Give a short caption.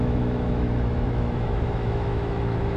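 Motor scooter engine running steadily while riding along at cruising speed.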